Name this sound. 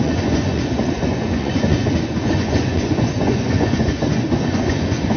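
passenger train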